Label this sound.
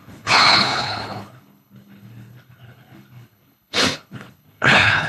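sigh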